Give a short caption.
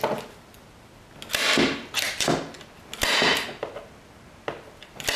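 Staple gun driving staples through upholstery fabric into a fibreboard seat base.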